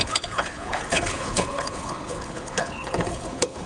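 Lollipops clattering and knocking against the plastic dispensing chute of a candy vending machine as a hand scoops them out: a rapid series of small clicks, thickest in the first second or so, and one sharper knock near the end.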